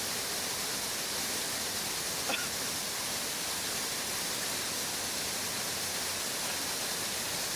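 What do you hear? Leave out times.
Steady rushing of a steep whitewater rapid pouring through a rock gorge.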